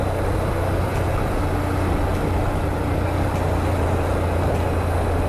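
Motorcycle ridden at a steady cruising speed: a constant low engine drone under loud, even rushing noise from wind and road.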